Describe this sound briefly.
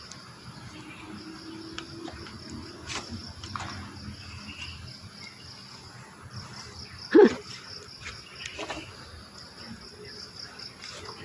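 Insects chirring in a steady, high pulsing trill.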